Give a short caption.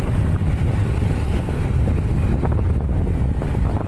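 Wind buffeting the microphone over the steady low engine and road noise of a moving motorcycle.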